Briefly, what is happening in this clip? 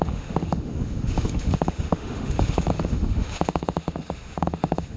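Mountain bike descending a dirt trail at speed: wind buffeting the microphone, tyres rolling over dirt and the bike rattling with many small knocks over bumps.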